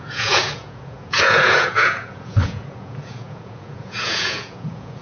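A man weeping: a run of about six sharp, noisy breaths and sniffs, the loudest about one and a half seconds in, with no words.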